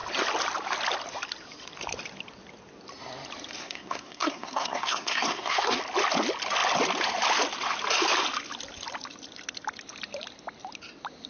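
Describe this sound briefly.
Perforated stainless steel sand scoop being shaken and rinsed in shallow water: water splashing and sloshing as it drains through the holes.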